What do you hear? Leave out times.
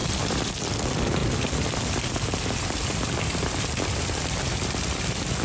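Heavy rain falling steadily on paving, puddles and leaves.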